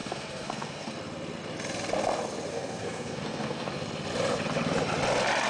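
Homemade go-kart's 6.5 HP Loncin single-cylinder four-stroke engine running as the kart drives across grass, growing louder near the end as it passes close by.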